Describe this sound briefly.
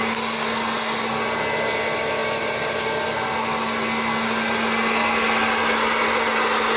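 West Bend Air Crazy hot-air popcorn popper running.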